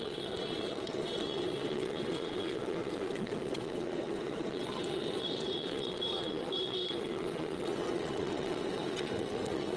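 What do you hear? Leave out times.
Street-stall ambience: a steady hum of traffic and engines.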